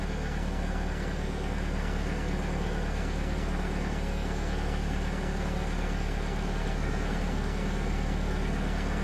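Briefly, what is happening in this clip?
TimberKing 2020 band sawmill's engine running steadily at idle, with no cutting.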